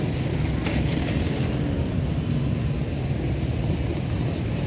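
Steady low rumble of road traffic at a busy level crossing, with a few light clicks.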